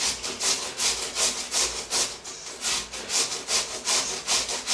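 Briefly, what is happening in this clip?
Peeled potatoes being grated on a flat stainless-steel hand grater over a metal bowl.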